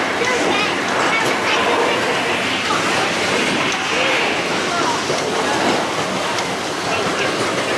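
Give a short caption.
Simulated earthquake effects in a studio-tour attraction: a steady, loud rushing and hissing noise that runs on without a break, with a few sharp knocks scattered through it.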